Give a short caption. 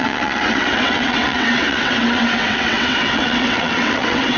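Locomotive-hauled SBB passenger train running through a station, with steady wheel-on-rail rumble and squealing tones. It is loud for most of the time.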